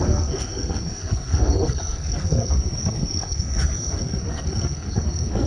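A steady high trill of night insects, over a low rumble of wind on the microphone and irregular rustling bumps from a handheld phone carried by someone on the move.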